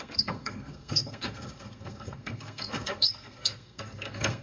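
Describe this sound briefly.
Small metal clicks, taps and scrapes of hands and tools on the copper refrigerant lines and brass flare fittings of an air handler's TXV as they are worked loose.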